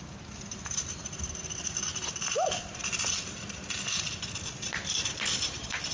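Kick scooter's small plastic wheels rolling and rattling over asphalt, growing louder from about half a second in as it nears, with a few sharp clicks near the end.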